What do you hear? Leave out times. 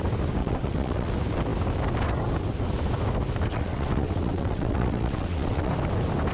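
Peterbilt 362 cabover semi truck under way, its Caterpillar diesel giving a steady low drone under road noise, with heavy wind buffeting the microphone.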